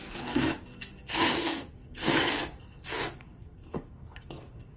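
A person slurping ramen noodles with chopsticks: four loud slurps in quick succession, the last one shorter.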